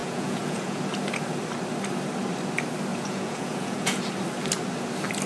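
A person chewing a jelly bean with the mouth closed: faint, scattered mouth clicks over a low steady hum.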